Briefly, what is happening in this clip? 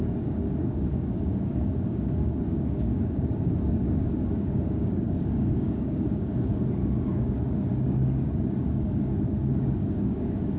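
Cabin of a Waratah electric suburban train running at speed: a steady low rumble of wheels on rails and running gear.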